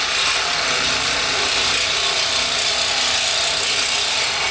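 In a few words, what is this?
power saw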